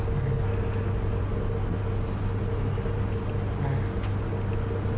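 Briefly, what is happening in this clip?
Steady low electrical hum with a fainter higher tone, and faint computer mouse clicks scattered through it.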